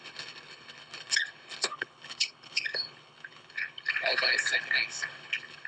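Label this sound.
clicks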